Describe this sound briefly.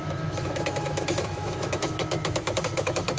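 Inside the cabin of a slow-moving small electric car.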